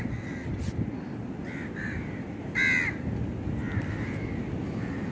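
Crows cawing: several short caws, the loudest about two and a half seconds in, over a steady low background rumble.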